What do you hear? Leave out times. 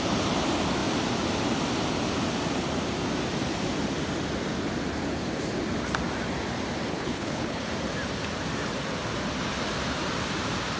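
Ocean surf breaking and washing up a sandy beach.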